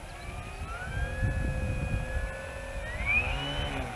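RC foam model plane's electric motor and propeller whining under throttle, the pitch holding fairly steady and then rising sharply about three seconds in, over a low rumbling noise.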